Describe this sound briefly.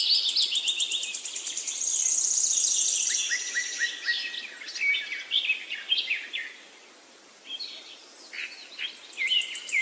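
Birds singing and chirping.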